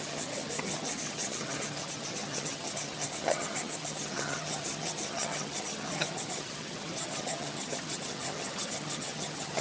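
Coloured pencil scratching on a colouring-pad page in rapid, even back-and-forth shading strokes, several a second, faint, with a short pause a little after two-thirds of the way through.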